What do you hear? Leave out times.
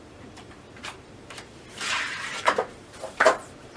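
Large thin plastic diffuser and optical sheets of an LED TV backlight being lifted and flexed by hand: scattered rustling and sharp crackles and clicks.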